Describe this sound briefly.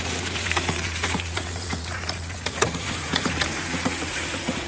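Razor MX350 and MX650 electric dirt bikes riding through mud and puddles, with their motors and chain drives whirring and tyre noise in the wet dirt.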